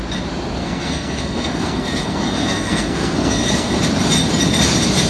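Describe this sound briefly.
MBTA Red Line subway train pulling into an underground station platform.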